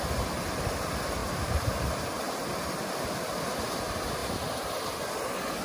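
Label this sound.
creek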